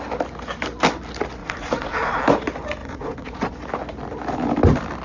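Taped cardboard box being pulled open by hand: tape tearing and cardboard flaps crinkling and scraping in irregular rustles and clicks, with two sharp snaps, one about halfway through and one near the end.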